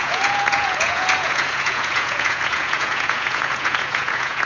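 Large seated audience applauding steadily, with a couple of brief whoops in the first second and a half.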